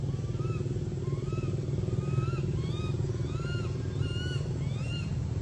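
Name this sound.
engine, animal calls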